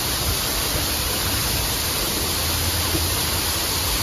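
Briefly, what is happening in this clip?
A small artificial waterfall splashing into a pond gives a steady rushing hiss.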